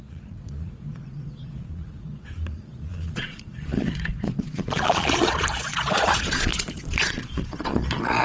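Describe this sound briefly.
A steady low hum with faint bird calls.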